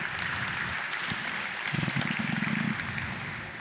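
Audience applauding: a dense patter of many hands clapping that slowly dies away.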